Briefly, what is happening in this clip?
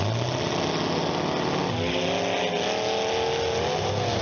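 Demolition derby car's V8 running through short open pipes up through the hood, revving up and down over and over as it drives, with sharp metal bangs of collisions here and there.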